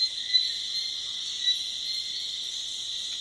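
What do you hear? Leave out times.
Evening chorus of forest insects, cicadas and crickets: a steady high-pitched drone.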